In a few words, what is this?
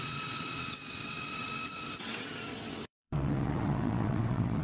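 electric drill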